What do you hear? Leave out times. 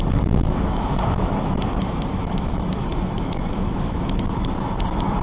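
A moving car's engine and tyre noise picked up by a dashboard camera inside the cabin: a steady low rumble, with scattered faint ticks.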